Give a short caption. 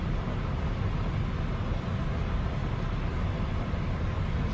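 Steady low rumble inside a Boeing 737 cockpit with the engines running, in heavy rain.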